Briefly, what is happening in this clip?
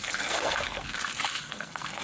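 Wet mud and muddy water squelching and sloshing, with many small sharp clicks and splats.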